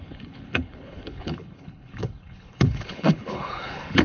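Knocks and clicks of a fish and gear being handled on a fishing boat's deck: a series of irregular sharp knocks, louder in the second half.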